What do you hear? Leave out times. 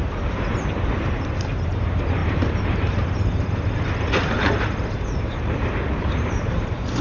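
CSX freight train of autorack cars rolling past on the rails.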